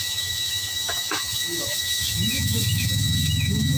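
Water spraying from a garden hose nozzle onto bedding soil, under a steady high insect buzz, with a couple of short clicks early and a low rumble that comes in about halfway through and grows louder.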